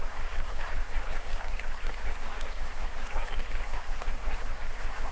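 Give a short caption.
Steady rushing of running water, like a stream, over a low steady hum.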